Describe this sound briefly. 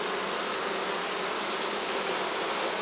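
Package of about 10,000 Russian honey bees buzzing in their screened shipping box: a steady, unbroken drone.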